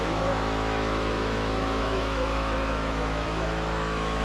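A motor running steadily, an even hum that holds the same pitch throughout.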